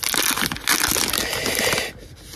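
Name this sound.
foil wrapper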